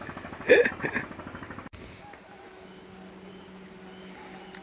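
A man's short wordless vocal exclamations in the first second, then a faint, steady low hum.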